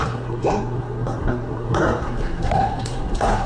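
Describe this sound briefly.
Bathwater sloshing and splashing in a bathtub as a baby moves about in it.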